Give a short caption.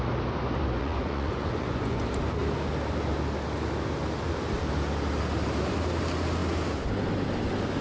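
Fast trout stream rushing over rocks in riffles and small rapids: a steady, even rush of whitewater.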